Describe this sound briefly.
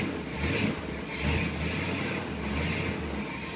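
1986 Chevrolet K5 Blazer's 350 V8, with headers and Flowmaster exhaust, catching and running rough in uneven surges as the throttle is worked.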